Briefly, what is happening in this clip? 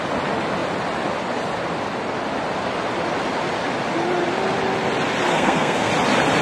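Sea surf washing in over dark shoreline rocks.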